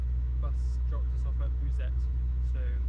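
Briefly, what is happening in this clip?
Voices talking over the steady low rumble of a train, heard from inside the carriage.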